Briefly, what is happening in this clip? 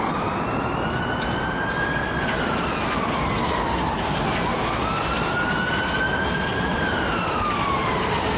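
A road emergency vehicle's siren wailing.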